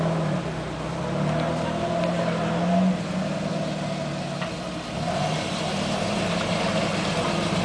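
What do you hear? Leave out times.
Off-road 4x4 engines working under load.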